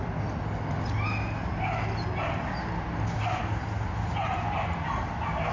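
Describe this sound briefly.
Dogs barking and yipping in a rapid run of short barks, over a steady low hum.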